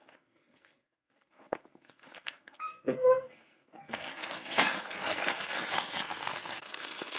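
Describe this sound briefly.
A plastic LEGO parts bag is crinkled and torn open.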